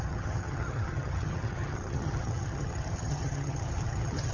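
Bicycle riding along a bumpy road: an uneven low rumble of tyres and jolting, steady throughout.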